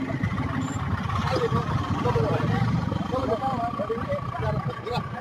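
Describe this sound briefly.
Indistinct voices of several people talking over a steady low rumble.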